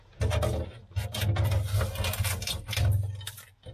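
Rough scraping, rustling and tearing as old carpet and sound-deadening underlay are pulled up off a VW Beetle's floor pan, in two stretches with the loudest pull near the end.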